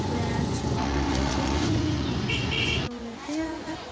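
Loud road noise from a moving motorcycle: low engine rumble and wind buffeting, with people's voices along the street. About two and a half seconds in there is a short pair of high beeps. The noise cuts off abruptly just after three seconds, leaving quieter voices.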